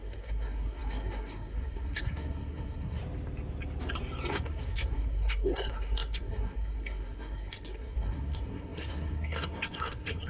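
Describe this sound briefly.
Chewing of boiled chicken and rice, with a metal spoon clinking and scraping against a ceramic bowl many times, over the steady hum of a small electric fan.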